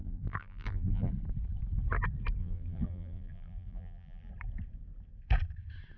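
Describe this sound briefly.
Sea water sloshing and gurgling, with scattered sharp clicks and knocks.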